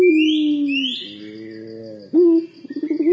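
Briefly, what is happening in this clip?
A young puter pelung (Barbary dove) cooing.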